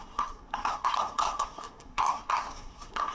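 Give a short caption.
A metal spoon knocking and scraping against a small plastic tub, scooping out minced garlic.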